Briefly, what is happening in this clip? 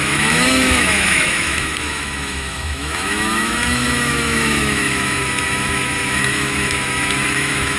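Snowmobile engine heard from the sled's own hood.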